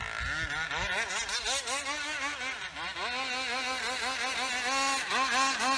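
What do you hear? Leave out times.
Petrol-powered RC racing boat's two-stroke engine running at high revs as the boat skims across the water, its high-pitched note wavering throughout.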